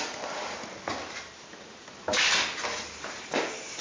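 A person climbing down a pine bunk bed's ladder side: a few knocks and thumps of feet and hands on the wooden rails, the loudest about two seconds in, and a sharp knock near the end.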